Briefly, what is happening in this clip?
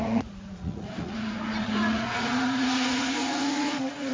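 Rally car engines at hard throttle, one car after another, the engine note climbing and dropping again and again as the cars accelerate and shift gear.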